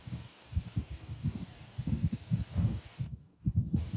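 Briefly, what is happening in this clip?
Low, muffled, indistinct voice sounds and soft thumps from a video being played back, with a faint hiss that cuts in and out several times.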